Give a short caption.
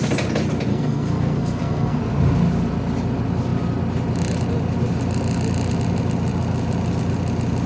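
MAZ-203 city bus heard from inside the cabin: steady diesel engine drone.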